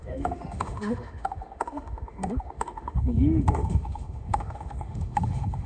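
A man's voice carried at a distance across an open stone-walled ball court, to show how speech travels there without amplification. Scattered sharp cracks are heard among it.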